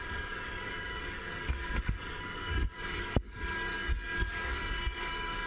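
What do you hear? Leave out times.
Steady drone of an MH-60S Seahawk helicopter heard inside its cabin: engine and rotor roar with several steady high whines.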